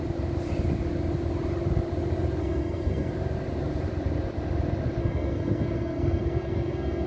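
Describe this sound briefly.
Diesel locomotives of a stopped Amtrak passenger train idling with a steady low rumble and hum.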